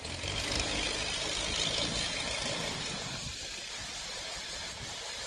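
Beach ambience fading in: small waves washing onto sand, with wind rumbling on the microphone. A steady hiss of surf over an uneven low rumble.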